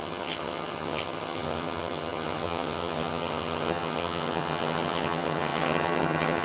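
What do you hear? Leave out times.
Steady rush of sea water and wind on the microphone, swelling and easing a few times, with a few faint clicks.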